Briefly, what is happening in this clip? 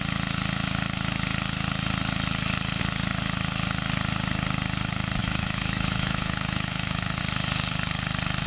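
KAAZ LZ600 walk-behind weed mower's engine running steadily as it cuts through tall weeds.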